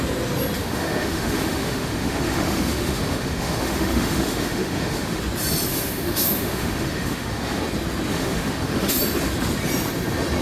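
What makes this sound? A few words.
freight train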